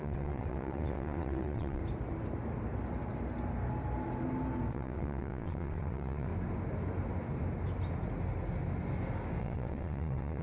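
Steady outdoor urban background noise: a low rumble of distant traffic with no distinct event standing out.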